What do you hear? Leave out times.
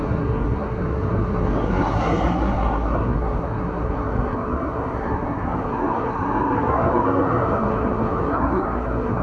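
Wind rushing over a handlebar-mounted action camera's microphone on a moving bicycle, with road noise and traffic.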